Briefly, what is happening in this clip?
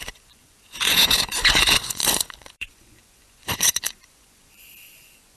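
Scuba diver breathing through a regulator underwater.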